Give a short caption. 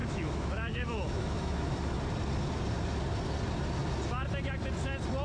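Massey Ferguson 86 combine harvester running steadily while harvesting grain, a constant loud rumble of engine and threshing machinery heard from inside the cab. Men's voices talk over it in several stretches.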